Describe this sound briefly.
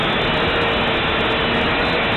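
JJRC H8 quadcopter's electric motors and propellers, heard close up from its onboard camera in flight: a loud, steady buzzing whine whose pitch wavers slowly up and down as the throttle changes.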